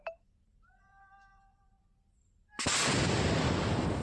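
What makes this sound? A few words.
explosion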